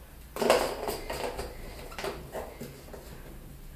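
Handling noise from plastic containers: a soft plastic refill pouch of floor cleaner rustles and knocks as it is set down about half a second in, followed by a few lighter clicks and taps from handling.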